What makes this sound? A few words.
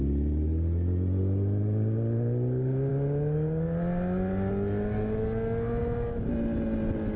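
motorcycle engine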